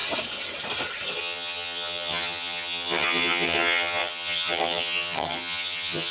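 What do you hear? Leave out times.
Plates and dishes clicking and clattering as they are handled at a wire dish rack.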